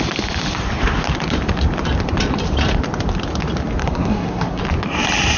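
Small wood fire crackling in a folding steel Hive stove, with frequent sharp irregular pops over a steady low rumble. Near the end a short rustle as a stick is pushed into the stove.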